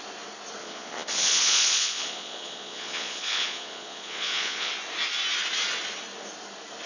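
Electric rebar cutting machine running with a steady hum; about a second in, a loud, sharp burst lasting under a second as its blade shears through a 22 mm steel reinforcing bar. Softer noises follow, repeating about once a second, as the bars are worked through the machine.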